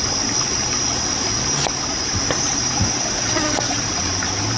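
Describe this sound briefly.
Cleaver knocking on a wooden chopping board as vegetables are sliced.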